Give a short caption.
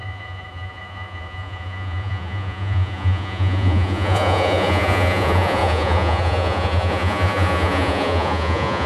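Railway crossing bells ringing steadily as a Stadler GTW diesel railcar passes over the level crossing.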